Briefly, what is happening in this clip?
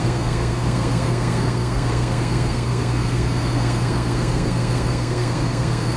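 Steady, loud hum of running machinery: a strong low drone with a faint high whine over an even rush of noise, unchanging in level.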